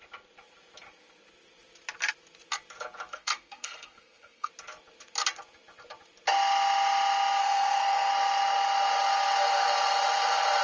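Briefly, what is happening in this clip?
Drill press running and drilling into a thick-walled square steel tube.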